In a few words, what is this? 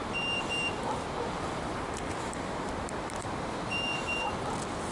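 beeper collar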